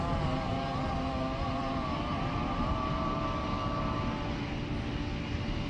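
Jet airliner engines passing close by: a loud, steady rush with several whining tones that fade out about four and a half seconds in while the rush carries on.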